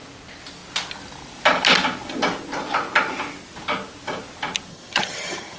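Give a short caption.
Scattered sharp clicks and light knocks from dry-erase markers being handled at a whiteboard: caps snapped off and on, and markers picked up and set down.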